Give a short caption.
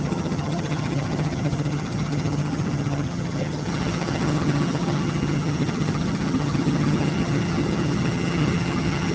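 Rotor and engine noise of an MV-22B Osprey tiltrotor, its twin turboshaft engines turning the big proprotors.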